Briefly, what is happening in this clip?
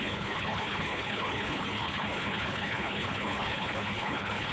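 Toyota forklift engine running under load, its pitch rising and falling as it lifts and carries a large log.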